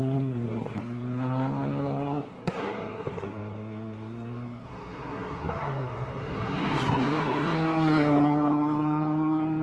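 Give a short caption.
Rally car engines at high revs on a gravel stage. The pitch climbs and drops with gear changes as the cars pass.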